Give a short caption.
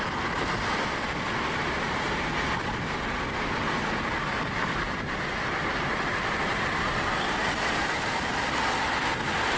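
Steady road noise of a moving car, heard from inside: engine and tyres running at a constant speed, with no breaks.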